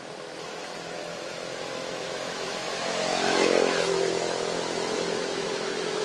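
A distant engine hum, a steady drone that swells to its loudest about three and a half seconds in and then eases off a little, like a vehicle or aircraft passing.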